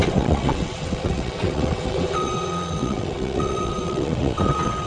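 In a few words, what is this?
skid steer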